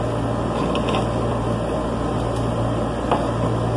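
Steady low hum and hiss of room tone, with a few faint, short clicks from pliers cutting and stripping a thin electrical wire.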